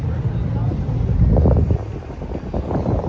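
Steady low rumble of a tour boat's engine under way on a river, with wind buffeting the microphone. It swells loudest about one and a half seconds in, then drops back.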